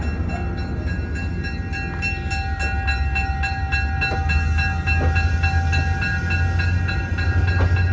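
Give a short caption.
MBTA commuter rail train pulling out of the station: the diesel locomotive's steady low drone runs throughout.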